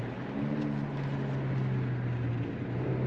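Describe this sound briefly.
Honda Accord 2.0T's turbocharged four-cylinder, fitted with a Civic Type R turbo, aftermarket downpipe and exhaust, heard from inside the cabin while driven hard around a track. The engine note climbs under acceleration and drops as the throttle is lifted, several times over, with steady road and tyre noise beneath.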